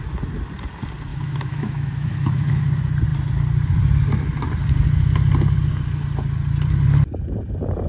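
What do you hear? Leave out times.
A 2023 Toyota Tacoma TRD Pro's 3.5-litre V6 pulling under load as the truck crawls over rock ledges in four-wheel drive.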